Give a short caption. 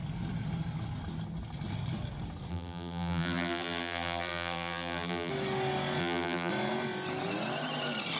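Pickup truck doing a burnout: the V8 is revved up and down over and over as the rear tyres spin.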